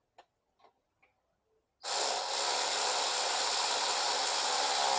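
A few light clicks, then a loud, steady power-tool whir that starts abruptly about two seconds in and cuts off suddenly about three seconds later.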